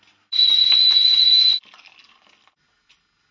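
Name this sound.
kettle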